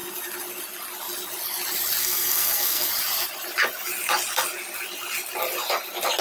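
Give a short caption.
A steel spoon stirring and scraping boiled potato pieces in a pan, knocking against the pan many times, over a steady hiss.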